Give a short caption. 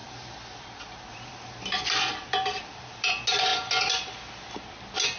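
A metal utensil scraping and knocking against a Birmingham Stove & Range #12 cast iron dutch oven full of beans, with a metallic ring.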